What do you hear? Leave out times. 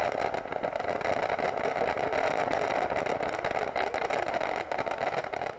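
Ground firework fountain spraying sparks: a steady rushing hiss full of crackles.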